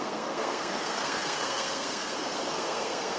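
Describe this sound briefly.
Steady outdoor background noise: an even hiss with no distinct calls or events.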